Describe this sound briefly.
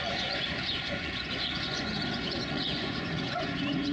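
Small birds chirping in quick, repeated short calls.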